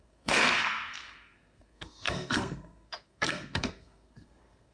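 A single unsuppressed .22 LR rifle shot, with a ringing tail that dies away over about a second, from ammunition loaded below the speed of sound. It is followed by a run of sharp metallic clicks as the bolt is worked to eject the case and chamber the next round.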